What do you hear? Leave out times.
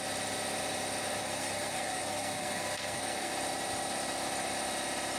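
A steady mechanical hum like an idling engine, holding one level throughout.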